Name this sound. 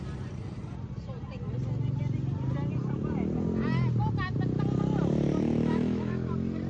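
motorcycle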